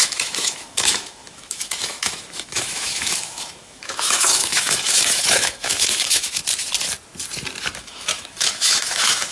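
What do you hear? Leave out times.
Jamaican dollar banknotes being counted and flicked through by hand.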